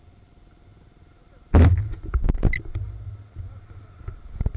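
Motorcycle-mounted camera jolting: a low riding rumble, then a sudden heavy thump with sharp knocks and rattles about two seconds in, and another knock near the end.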